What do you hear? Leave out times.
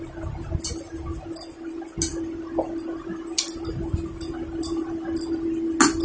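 Eating by hand from a steel plate: fingers mixing rice, with several sharp clinks of fingers and bangle against the steel, and close chewing and mouth sounds. A steady low hum runs underneath.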